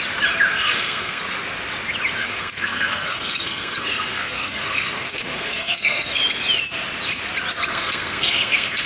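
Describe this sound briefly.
A chorus of several wild birds chirping and calling, many short overlapping calls, over a steady thin high-pitched tone.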